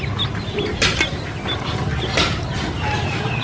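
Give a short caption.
Ducklings peeping steadily, many short high peeps that fall in pitch, with a few brief sharp clicks among them as they paddle in shallow water in a plastic tub.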